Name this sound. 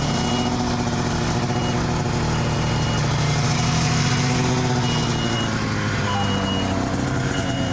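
snowmobile engine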